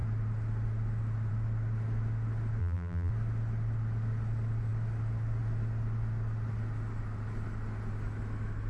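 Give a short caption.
Inside a car cruising on a highway: steady cabin noise of engine, tyres and wind, with a constant low drone.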